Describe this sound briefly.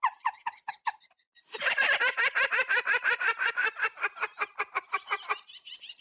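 Rapid, high-pitched cackling in long runs of quick, even pulses, coming in several phrases with short breaks between them.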